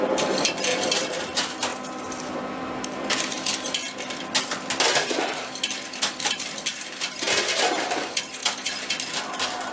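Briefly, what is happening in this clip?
Coin pusher arcade machine in play: coins dropping onto the pusher tray and clinking against the heaped coins, in many irregular clicks and clatters over a steady hum.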